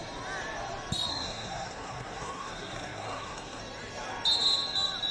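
Referee's whistle blasts over hall-wide crowd chatter at a wrestling tournament. A thump and a short whistle come about a second in, then a louder, longer whistle with a few pulses around four and a half seconds in.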